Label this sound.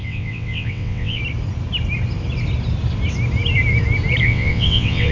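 birds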